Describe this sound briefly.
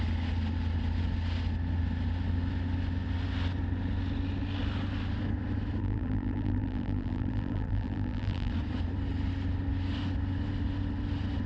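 Suzuki Inazuma GW250's parallel-twin engine running steadily as the motorcycle rides along, with road and wind noise.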